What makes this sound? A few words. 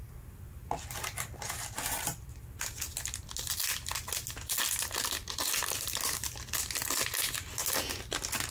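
card pack wrapper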